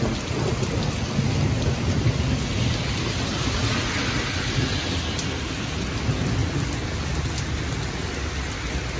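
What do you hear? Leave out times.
Heavy rain pouring steadily onto a street and pavement.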